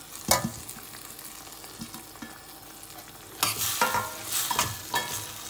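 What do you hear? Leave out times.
Fried okra tipped from a steel plate into a stainless steel pan of cooking curry sauce.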